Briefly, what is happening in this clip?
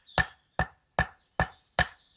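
Wooden stakes being beaten into the ground.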